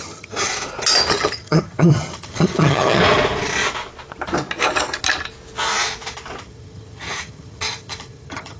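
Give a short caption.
Metal hand tools and parts clinking and clattering on a workbench, with knocks and rattles as a bare circuit board is clamped into a board holder.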